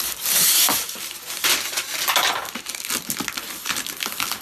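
Cardboard shipping box being opened by hand: flaps pulled back and rubbing against each other, with a short rasp in the first second, a sharp click just before a second in, and irregular crinkles and scrapes after.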